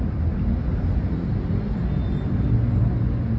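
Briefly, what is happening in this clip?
Steady low rumble of road traffic.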